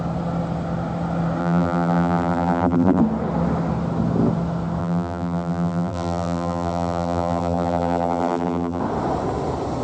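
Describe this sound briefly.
John Deere 9570 STS combine's diesel engine and machinery running with a steady hum.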